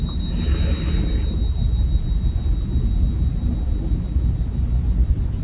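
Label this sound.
bell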